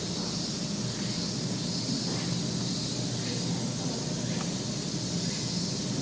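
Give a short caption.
Steady background hiss with a few faint, soft ticks.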